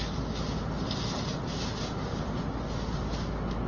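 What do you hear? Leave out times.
Cabin of a Hokuriku Shinkansen train pulling out of a station: a steady low rumble.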